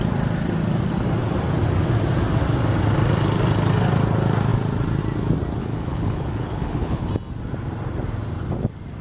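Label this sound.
road traffic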